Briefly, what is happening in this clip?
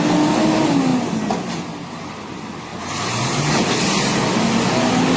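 Heavy truck diesel engine revving under load while pulling a bogged truck out of mud.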